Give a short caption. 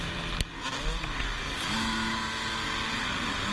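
Many enduro dirt bike engines revving together in a tightly packed group, their pitches rising and falling as riders blip the throttle, with a few brief knocks among them.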